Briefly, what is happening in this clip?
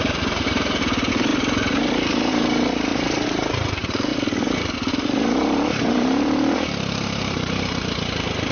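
Vertemati 450cc single-cylinder four-stroke enduro dirt bike engine running under load while ridden off-road, revving up and falling back repeatedly.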